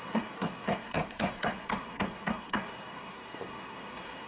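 A mallet tapping a small nail used as a drift to push a pin out of a side-by-side shotgun action held in a vise. About ten quick, sharp taps at roughly four a second, which stop a little under three seconds in.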